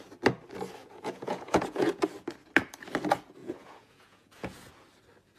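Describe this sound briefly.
Fingers handling a pink plastic tool kit in its moulded case: irregular clicks, taps and rattles of hard plastic and small metal screwdriver bits.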